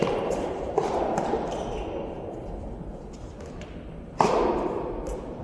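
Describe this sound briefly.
A soft tennis rally.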